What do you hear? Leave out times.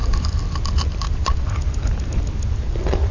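Fresh guava being chewed.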